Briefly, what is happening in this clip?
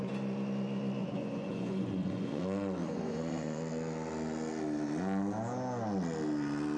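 Volkswagen Polo R WRC rally car's 1.6-litre turbocharged four-cylinder engine idling steadily.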